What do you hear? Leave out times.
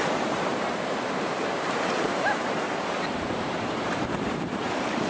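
Ocean surf breaking and washing through the shallows, a steady rush, with wind buffeting the microphone.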